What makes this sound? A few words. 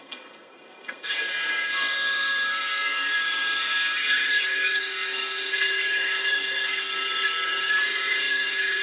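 hair clippers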